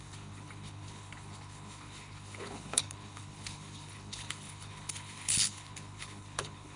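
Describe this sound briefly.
Light clicks and taps of gloved hands and a small ratchet and socket working the carburettor nuts on a Stihl MS 170 chainsaw.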